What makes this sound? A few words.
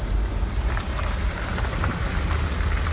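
wind noise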